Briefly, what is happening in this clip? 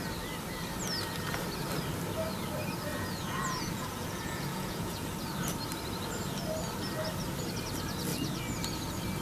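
Many small birds chirping and singing at a distance over a steady low hum.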